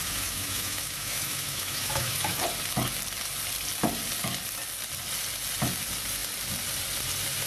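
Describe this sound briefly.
Sliced ginger, onion, garlic and lemongrass sizzling steadily in hot oil in a nonstick pan.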